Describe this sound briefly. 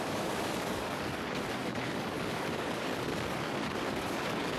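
Steady rushing tyre and wind noise of a car cruising at highway speed, heard from inside the cabin.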